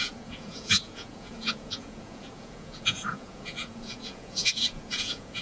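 Tiny knife cutting around the inside of a small red bell pepper to hollow out its core: faint, crisp scraping strokes at an irregular pace, the sharpest about half a second in.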